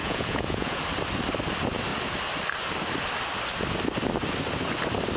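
Steady rushing noise of a tall waterfall pouring down close by, with wind buffeting the microphone in gusts.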